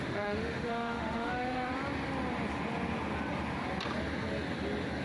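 Steady, loud, rumbling street-side din, with a wavering voice calling or singing in the first two seconds or so and a short tick about four seconds in.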